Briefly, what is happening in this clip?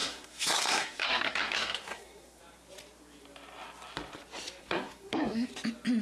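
Tarot deck being shuffled by hand: several bursts of rustling, slapping card noise.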